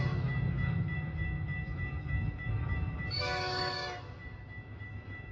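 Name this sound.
train horn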